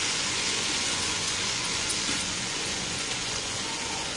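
Potatoes and onion-spice masala sizzling steadily in oil in a nonstick pan while being stirred and roasted.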